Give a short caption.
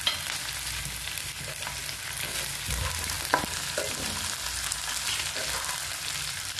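Chopped onion and green bell pepper sizzling in hot oil in a wok as they are stir-fried.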